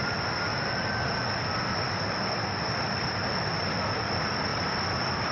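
Insects chirring in one steady high-pitched tone over a steady low rumble.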